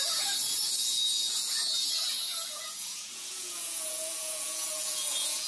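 Felt-tip marker scratching along the edge of a template on a pine board: a rough, high hiss that eases off about two seconds in, while the pen is lifted, and comes back near the end. A faint steady hum with a couple of pitches sits underneath in the second half.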